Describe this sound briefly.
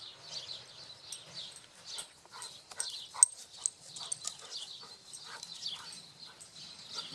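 Dogs playing together.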